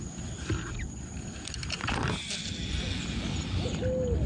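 Baitcasting rod and reel being handled close to the microphone: two sharp clicks a little over one and a half seconds in, then a louder knock and rustle, over a steady high-pitched background hum.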